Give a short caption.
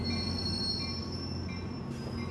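Passenger train arriving at a station.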